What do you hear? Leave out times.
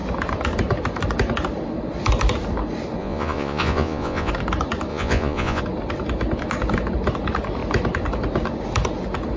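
Typing on a TM680 mechanical keyboard fitted with milky black switches and an Akko jelly black spacebar: a steady, dense run of key clacks, with a few louder strokes scattered through.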